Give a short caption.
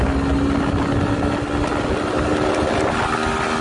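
Suzuki Gixxer SF 250's single-cylinder engine accelerating hard from a standstill through the gears.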